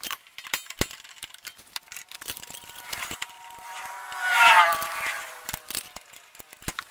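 Metal parts of a riding mower's belt linkage being handled by hand underneath the machine: scattered clicks, taps and light rattles, with a short squeak falling in pitch about four and a half seconds in.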